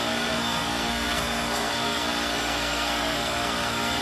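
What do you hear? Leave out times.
Compressors of a supermarket-style refrigeration rack running after start-up, a steady machine hum made of several held tones.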